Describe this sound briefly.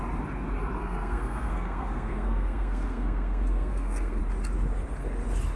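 City street traffic at an intersection.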